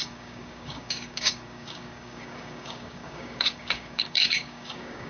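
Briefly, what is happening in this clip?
Small steel revolver parts and a screwdriver clicking, tapping and scraping against each other as an 1851 Colt Navy cap-and-ball revolver is reassembled: scattered light metallic ticks.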